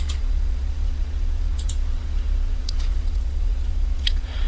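Computer mouse clicking several times, including quick double-clicks, over a steady low electrical hum.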